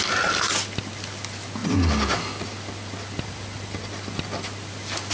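A sharp tap and a short scrape of paper at the start, then faint scratching of a pen writing on paper. A brief low hum of a voice comes about one and a half seconds in.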